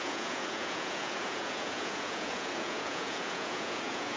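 Fast, turbulent river water rushing through a baffled fish pass channel: a loud, steady rush.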